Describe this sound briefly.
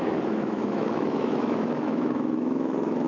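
A stream of motorcycles riding past one after another, a mix of V-twin cruisers and sport bikes, their engines running at low road speed.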